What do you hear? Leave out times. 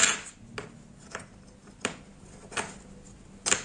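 Wooden jigsaw puzzle pieces clicking and knocking against each other and a wooden tabletop as they are picked up and fitted together: a scatter of light taps.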